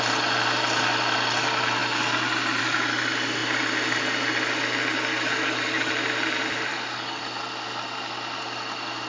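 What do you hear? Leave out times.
Burke horizontal milling machine running a side milling cutter through a roughing pass on the bevels of three metal scraper blanks clamped together in the vise: a steady machine hum under a cutting hiss.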